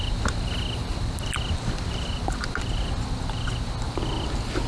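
A cricket chirping steadily in short evenly spaced chirps, about three every two seconds, with a few faint clicks and taps from a crossbow being handled.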